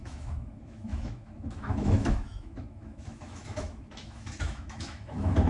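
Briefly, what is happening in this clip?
Kitchen handling noise as cookware and cupboards are worked: irregular knocks, clatters and scrapes.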